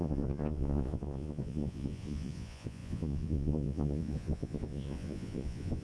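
Wind buffeting the phone's microphone: a loud, uneven low rumble that flickers and surges with the gusts.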